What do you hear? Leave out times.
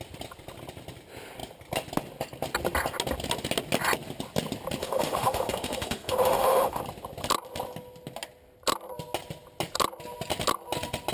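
Paintball gunfire.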